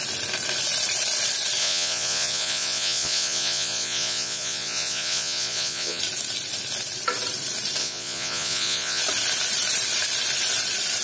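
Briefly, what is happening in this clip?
Sliced onions sizzling steadily in hot oil and ghee in an aluminium pressure cooker.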